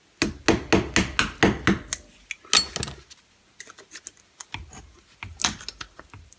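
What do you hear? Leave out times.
Hand tools cracking and prying away the old plastic-bodied slip rings on a Bosch alternator rotor shaft.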